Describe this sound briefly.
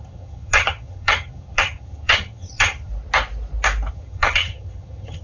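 Wooden kendama ball clacking on the wooden cups as it is tossed and caught.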